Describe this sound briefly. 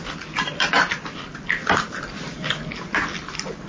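Metal spoons clinking and scraping against ceramic bowls as pani puri shells are filled, mixed with crunches of the crisp semolina puri shells being broken open; a string of separate clinks.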